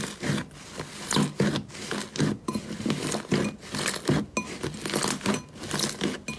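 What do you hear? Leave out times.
Hands pressing and squeezing slime, making dense crackling and crinkling with many sharp clicks.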